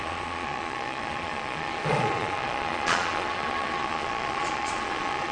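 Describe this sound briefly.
A stainless steel dual paddle mixer running, its two 3 hp electric drives giving a steady mechanical hum with a constant whine.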